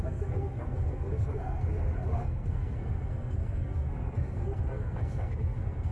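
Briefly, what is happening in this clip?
Steady low engine and road rumble inside a truck cab cruising at highway speed, with voices heard faintly at a few moments.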